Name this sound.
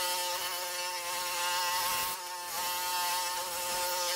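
scroll saw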